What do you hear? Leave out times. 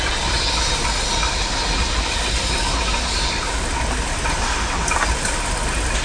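Fuel line and fuel filter being pulled out through the fuel tank opening of a two-stroke leaf blower: a few small clicks and scrapes of handling over a steady low hum and hiss.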